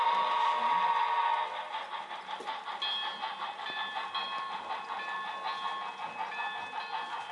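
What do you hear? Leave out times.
Sound-equipped HO-scale model steam locomotive running, with a steady rapid chuff from its sound decoder.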